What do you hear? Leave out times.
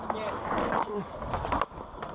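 Skateboard wheels rolling over smooth concrete, with a few sharp knocks from the boards.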